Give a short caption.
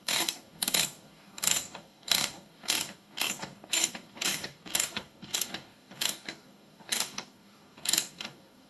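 Ratchet wrench with a 10 mm socket clicking as a nut is snugged down. A few scattered clicks come first.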